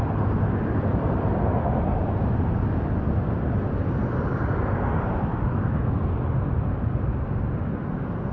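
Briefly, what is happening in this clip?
Steady rumble of highway traffic.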